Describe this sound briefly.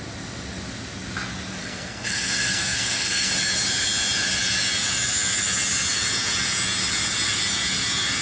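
Arc welding: a loud, steady crackling hiss in three long runs, each starting and stopping abruptly, with a handful of sharp taps in the quieter gap before the last run.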